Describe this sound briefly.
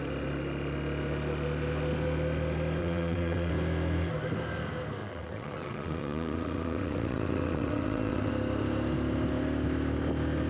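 Motorcycle engine under way, pulling up in pitch through the gears with a sharp drop at each of three shifts.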